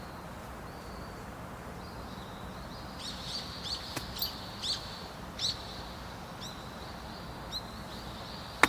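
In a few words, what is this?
birds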